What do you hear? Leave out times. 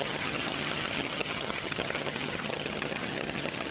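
Heavy rain falling steadily, a constant hiss of downpour on an umbrella held overhead and on the wet pavement.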